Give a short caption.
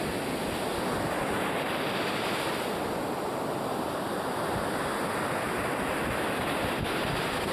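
Ocean surf breaking and washing up the beach.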